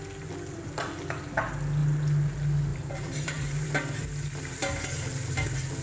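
Onion frying in hot oil in a pan, sizzling as it is stirred, with the utensil scraping and knocking against the pan several times.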